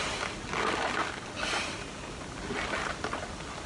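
Air being sucked out of an AP Valves XPD rebreather's breathing loop through its mouthpiece, to evacuate the loop for a negative-pressure leak test. There are two breathy pulls, one at the start and another a little under two seconds in, with faint handling sounds between them.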